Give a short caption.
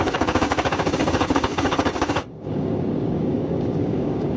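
Homemade wooden-frame power hammer running.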